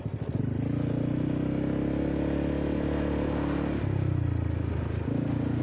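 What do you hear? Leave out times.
Engine and exhaust of a Honda Forza 300 scooter (single-cylinder four-stroke) under way. The engine pitch falls and rises several times as the throttle is eased off and opened again.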